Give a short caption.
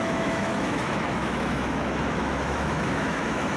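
Electric tram running along its rails, heard from inside the car.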